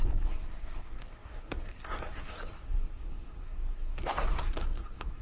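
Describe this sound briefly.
Handling sounds from a kayak as a small smallmouth bass is played and brought alongside.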